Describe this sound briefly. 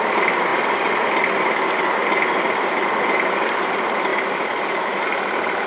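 Radio-controlled model boats under way, a steady, unbroken motor hum with a faint high whine running through it.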